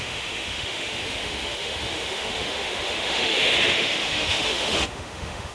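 Ocean surf washing on the beach: a steady hiss that swells about three and a half seconds in and cuts off abruptly about a second before the end, over a low rumble of wind on the microphone.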